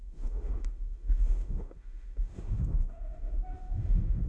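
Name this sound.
dog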